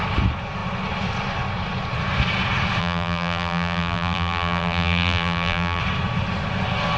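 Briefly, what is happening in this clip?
John Deere S670 combine harvesting corn: its diesel engine and threshing machinery running steadily under load, with a steady high whine over a low rumble. A few brief thumps break through now and then.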